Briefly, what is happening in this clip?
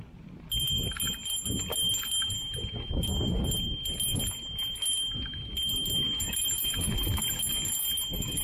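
Mountain bike rolling over a rough dirt singletrack, with bumpy tyre and trail rumble and wind on the microphone.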